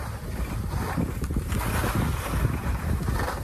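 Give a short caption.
Wind buffeting the microphone of a camera carried downhill on skis, a heavy rumble, with skis hissing and scraping over packed snow.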